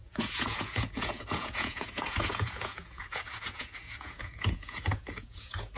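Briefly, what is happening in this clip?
Paper banknotes rustling as they are handled and sorted, with the crinkle of a clear plastic binder pocket: many quiet, irregular crackles.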